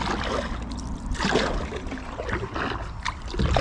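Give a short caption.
Wooden Greenland paddle dipping and splashing in irregular strokes as a plywood paddle board is paddled kayak-style, with water dripping and trickling between strokes.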